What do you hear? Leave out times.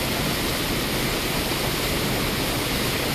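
Waterfall and white-water cascades rushing over rock: a steady, unbroken sound of falling water.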